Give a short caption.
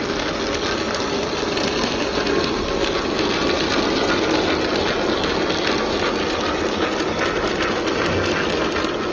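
009 gauge model locomotive running along the track with its wagons.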